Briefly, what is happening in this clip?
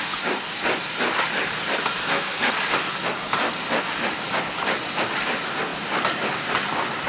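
BR Standard Class 4MT 4-6-0 steam locomotive 75027 starting a train away.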